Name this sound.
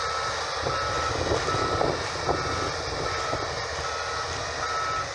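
reversing alarm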